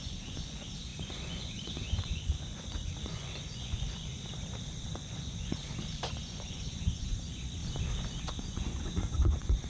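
Footsteps walking on an asphalt road, with a steady high buzzing in the background and a couple of louder knocks near the end.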